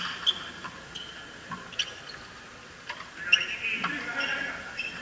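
Frontenis ball cracking off racquet strings and the fronton wall: a handful of sharp, separate strikes a second or more apart, with short high squeaks between them.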